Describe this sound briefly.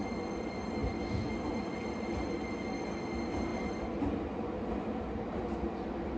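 JR Kyushu 885 series electric train pulling away slowly from the stabling track: a steady rumble of the train running.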